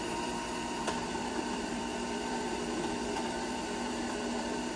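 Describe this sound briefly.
Steady low electrical hum of a quiet kitchen.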